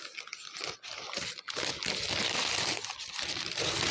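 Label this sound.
wrapping paper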